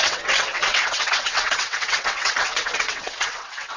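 Audience applauding in a room, many hands clapping at once, the clapping thinning out and fading near the end.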